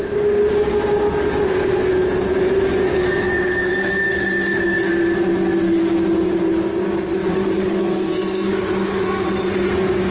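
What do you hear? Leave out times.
A CN freight train of tank cars and covered hoppers rolling past on steel rails with a continuous rumble.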